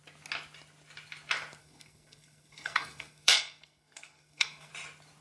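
Metal clinks and scrapes as steel brake shoes with their return springs are pressed and levered by hand onto a motorcycle drum brake's backing plate. Scattered clicks come about once a second, the sharpest about three seconds in.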